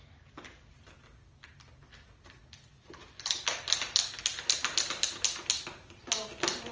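Snowboard binding ratchet straps being worked by hand: a quick run of sharp clicks, several a second, starting about halfway through and going on for about three seconds.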